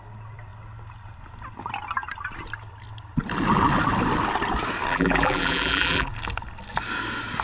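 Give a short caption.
Scuba diver's open-circuit regulator breathing, heard underwater.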